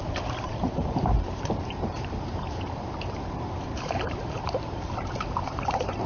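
Small knocks and clicks of paddle, rod and landing net against a kayak hull while a fish is being landed, with one louder low thump a little under one and a half seconds in.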